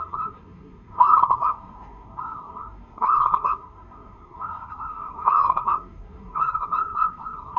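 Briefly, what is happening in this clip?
Zebra dove (perkutut) cooing.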